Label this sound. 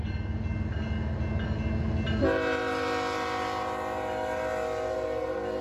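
train horn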